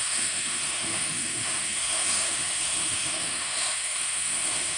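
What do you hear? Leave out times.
Beef rib meat sizzling on a hot iron griddle: a steady hiss.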